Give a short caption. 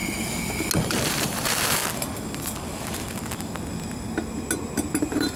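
Small metal camping cookware clinking and knocking as a tea setup is handled.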